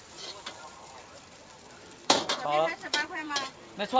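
Metal spatula stirring and scraping fried rice in a wok, with a faint sizzle. About two seconds in there is a single sharp metal clank.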